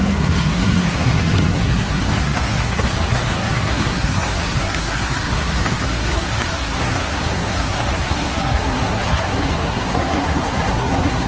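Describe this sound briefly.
Steady hiss of rain with street traffic.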